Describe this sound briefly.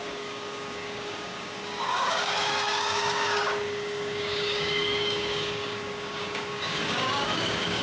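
1/14 RC hydraulic excavator (LESU Komatsu PC360) running. A steady motor hum sits under about six whining bursts that rise and fall in pitch as the electric motors speed up and slow down to move the machine.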